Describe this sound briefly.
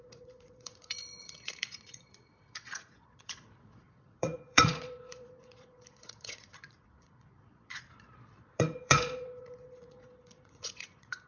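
Eggs cracked against the rim of a glass mixing bowl.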